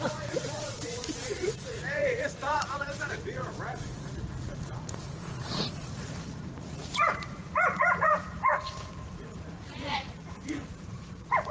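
Hunting dogs barking: a quick run of about five sharp barks a little past the middle, with fainter calls earlier.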